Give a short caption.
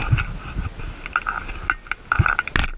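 Irregular sharp clicks and knocks from a handheld camera being jostled and handled.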